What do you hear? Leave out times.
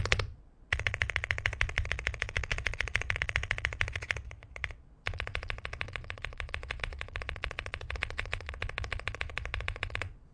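Fast typing on an XVX K75 PRO aluminium mechanical keyboard with XVX Medium purple switches and double-shot PBT keycaps. Dense runs of keystrokes are broken by short pauses.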